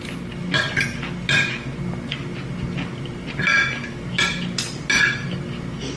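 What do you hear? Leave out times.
Metal spoon and fork clinking and scraping against a ceramic plate while eating noodles in curry.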